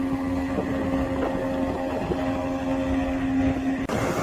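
Water-jet outboard motor running steadily at planing speed, pushing the heavily loaded RIB upstream against the current, with wind on the microphone. The sound drops out for an instant about four seconds in and comes back with more hiss.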